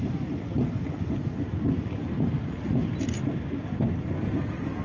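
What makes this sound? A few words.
marching footsteps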